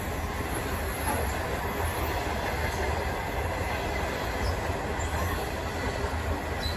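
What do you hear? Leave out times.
Stainless-steel passenger carriages of a long train rolling past, their steel wheels rumbling steadily on the rails.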